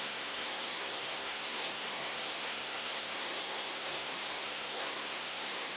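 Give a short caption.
Tall, narrow waterfall pouring down a rock face: a steady, unchanging rush of falling water, heavy in high hiss.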